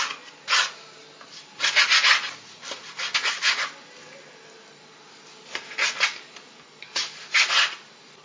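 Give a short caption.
Large kitchen knife slicing through raw meat on a bamboo cutting board: short sawing cuts that scrape along the board, about ten irregular strokes.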